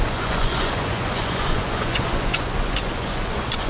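Wood campfire crackling, with a few sharp pops scattered through, over a steady rush of wind.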